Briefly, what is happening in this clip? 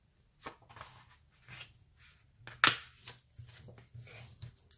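Sheets of A4 paper rustling and sliding as they are folded in half and creased with a bone folder, in irregular scrapes and crinkles.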